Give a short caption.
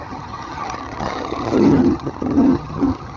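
Enduro dirt bike engine revving up and falling back again and again as the throttle is opened and closed over rough, muddy trail.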